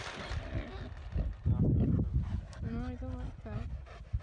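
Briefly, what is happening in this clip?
Alaskan malamute panting and pigs grunting through a pen fence.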